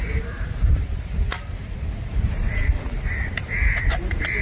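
One sharp metallic click from a Blanca pull-back air pistol about a second in, with a brief ring, and a few lighter clicks near the end as the pistol is worked. A bird calls repeatedly in short caws.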